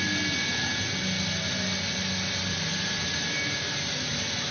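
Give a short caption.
Steady mechanical drone with a few thin, steady whining tones over it.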